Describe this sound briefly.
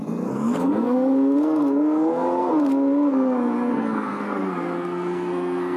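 Ferrari 488 Pista's twin-turbo V8 pulling away: a steady low note.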